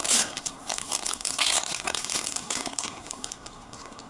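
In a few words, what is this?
foil wrapper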